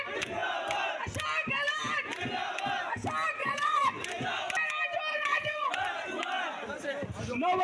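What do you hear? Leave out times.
A large crowd shouting political slogans together, call after call, loud and continuous.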